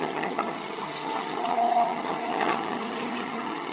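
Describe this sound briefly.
Caterpillar 320D hydraulic excavator working: its diesel engine runs steadily under load with hydraulic hiss and whine.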